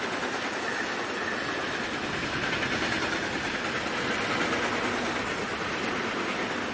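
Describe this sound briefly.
Electric train passing on the line.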